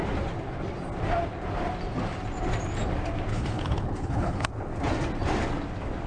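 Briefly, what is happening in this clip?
Old ex-Vienna tram running, heard from inside the cab: a steady rumble of steel wheels on rails.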